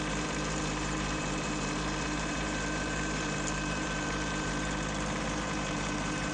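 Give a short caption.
Small engine of a motorized garden cultivator running steadily as it pulls its tines through the soil.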